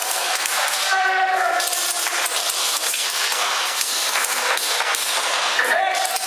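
Airsoft guns firing indoors: a steady spatter of sharp cracks and metallic clangs. A voice calls out twice, about half a second in and again near the end.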